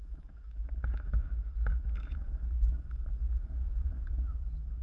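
Wind rumbling on the microphone, with a few light knocks and clicks from handling.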